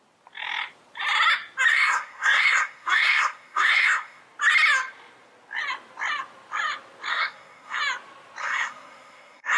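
Yellow-headed amazon parrot calling in a rapid series: about seven loud calls in quick succession, then six shorter, quieter ones, and a louder, longer outburst begins near the end.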